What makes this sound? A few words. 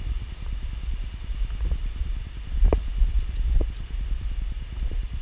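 footsteps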